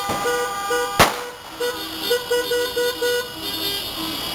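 Car horns honking in celebration: a held note at the start, then many short repeated toots from several cars. A single sharp bang about a second in is the loudest sound.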